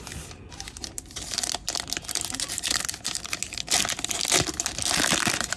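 Foil trading-card booster pack wrappers crinkling as they are handled and torn open. The crackling and tearing grows loudest in bursts a little past the middle.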